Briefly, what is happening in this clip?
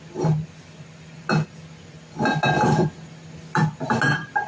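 A frying pan being shifted and rocked on a gas burner's metal grate.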